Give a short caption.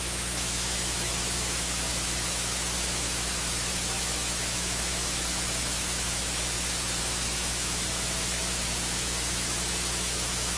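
Steady hiss with a low electrical hum underneath and nothing else: the noise floor of the recording's audio feed.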